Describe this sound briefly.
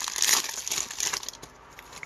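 Foil trading-card pack wrapper crinkling and tearing as it is ripped open by hand.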